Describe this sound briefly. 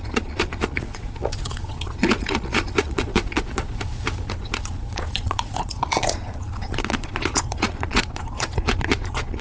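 Close-miked chewing of a soft chocolate muffin, with many small wet mouth clicks and smacks at an irregular pace.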